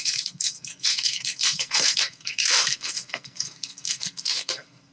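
The wrapper of a hockey card pack being torn open by hand: an irregular run of rustling and tearing that stops shortly before the end.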